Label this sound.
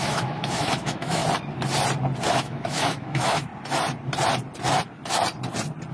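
scrub brush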